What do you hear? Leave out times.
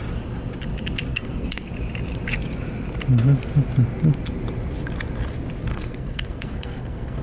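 Small 3D-printed plastic parts, a small cooling fan and tiny screws handled on a wooden tabletop.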